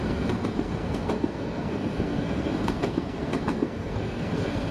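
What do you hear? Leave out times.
CSX freight train's cars rolling past, steel wheels clattering steadily over the rail joints over a continuous rumble. Faint high squealing tones from the wheels run through it.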